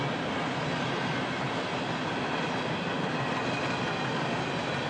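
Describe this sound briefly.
Empty coal cars of a unit coal train rolling past: the steady clatter and rumble of steel wheels on the rails.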